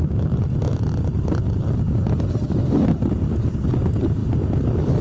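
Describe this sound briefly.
Several motorcycle engines idling together, a steady low engine sound.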